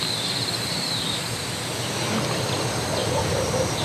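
Outdoor countryside ambience at dusk: insects keep up a steady, thin, high-pitched drone while birds chirp now and then, over a steady low background rumble.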